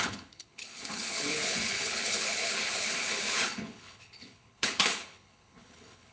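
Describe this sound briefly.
Cordless electric screwdriver driving screws into threaded inserts in plastic camper panels.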